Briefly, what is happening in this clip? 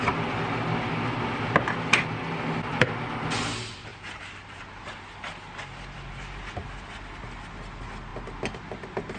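Clicks and taps of paint mixing at a workbench: a tool working at a metal paint tin's lid and a stick stirring paint in a plastic mixing cup.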